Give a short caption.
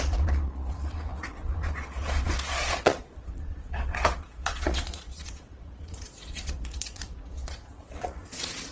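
Packaging being handled: a cardboard knife box opened and a bubble-wrapped folding knife slid out and turned in the hands, the bubble wrap crinkling and rustling with irregular crackles and a few louder bursts.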